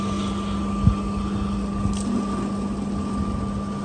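A steady mechanical hum with a constant low tone, and one short low thump about a second in.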